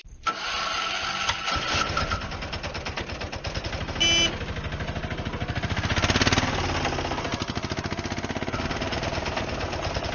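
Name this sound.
engine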